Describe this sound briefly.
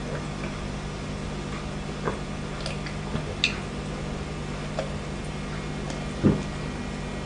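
A man drinking an iced drink from a plastic cup: scattered small clicks and ticks of ice shifting and the cup being handled.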